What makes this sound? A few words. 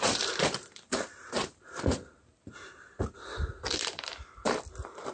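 footsteps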